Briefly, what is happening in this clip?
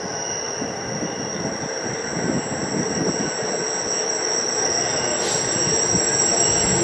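A Class 66 diesel-electric locomotive approaches with a steady high ringing from the rails.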